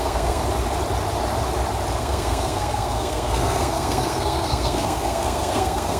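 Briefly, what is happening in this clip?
River current flowing and rippling steadily over shallow, broken water: an even, unbroken rush of water.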